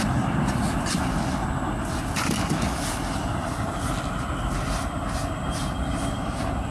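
A few sharp knocks, one about half a second in and three close together around two seconds in, over a steady low rumble.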